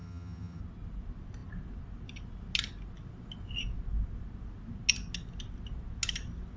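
Metal spoon clinking against a small glass jar and glass dish as mayonnaise is scooped out: three sharp clinks, about two and a half, four and a half and five and a half seconds in, with lighter ticks between.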